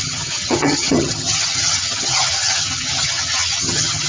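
Shredded carrot, cabbage, peas and capsicum sizzling in hot oil in a kadai while a spatula stirs them: a steady frying hiss, with two brief knocks about a second in.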